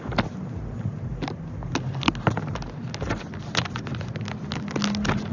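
Rustling and crinkling of things being handled by hand, with scattered light clicks and taps; a low steady hum begins near the end.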